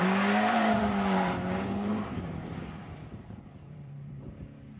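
Drift car passing close, engine revving with a wavering note while the tyres squeal in a slide. It is loudest for the first two seconds, then fades as the car moves away.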